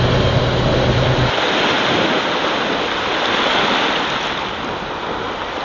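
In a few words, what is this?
ocean waves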